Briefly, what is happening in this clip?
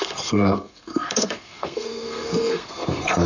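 A few short spoken words over quiet handling of quilt fabric at a sewing machine.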